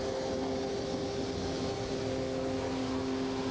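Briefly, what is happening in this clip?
Pressure washer running steadily: a constant hum from the machine under the hiss of the water jet spraying the motorcycle.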